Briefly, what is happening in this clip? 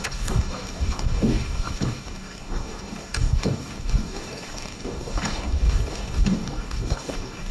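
Small boat on a creek: water slapping and knocking irregularly against the hull, with a few sharp clicks and a faint steady hum underneath.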